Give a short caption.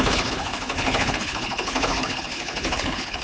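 Diesel tractor engine running steadily with a rapid, even knocking beat, its exhaust feeding into a large balloon fitted over the silencer.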